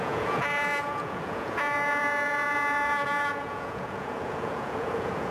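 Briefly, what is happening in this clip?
Locomotive horn on an approaching train: one short blast.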